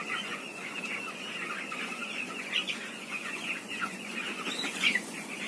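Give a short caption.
A large flock of 13-day-old Venky's broiler chicks peeping together in a dense, steady chorus of high chirps, with a few louder cheeps standing out now and then.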